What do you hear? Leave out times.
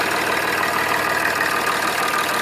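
Massey Ferguson 35 tractor engine idling steadily.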